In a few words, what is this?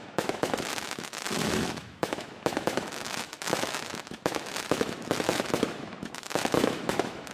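fireworks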